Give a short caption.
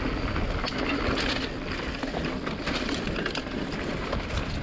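Mountain bike rolling fast down a dirt forest trail: tyres crunching over dirt and rocks, the bike rattling and knocking over bumps, and wind rushing across the microphone.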